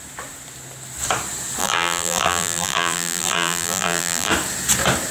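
Kitchen knife dicing a cucumber on a wooden cutting board: sharp knocks of the blade on the board, about two a second, starting about a second in.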